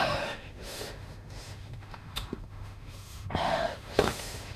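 A woman's sharp, hissing breaths drawn in and out through the mouth, beginning with a short voiced gasp and coming three or four times, the heat of chilli making her pant.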